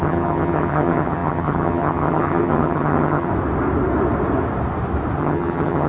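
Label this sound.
vehicle noise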